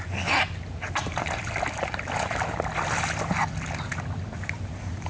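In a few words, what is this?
otter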